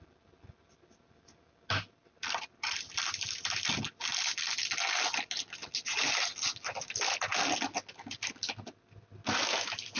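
A foil trading-card pack wrapper being torn open and crinkled by hand, in a run of rustling bursts. A single sharp click comes about one and a half seconds in.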